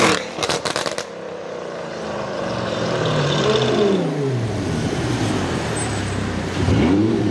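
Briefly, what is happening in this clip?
Several high-performance car engines revving and accelerating hard, the exhaust note climbing and falling in pitch again and again as the cars pull away and pass.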